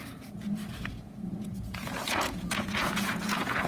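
Sheets of printer paper rustling and crinkling as worksheet pages are handled and turned over, starting about halfway in. A faint steady hum runs underneath.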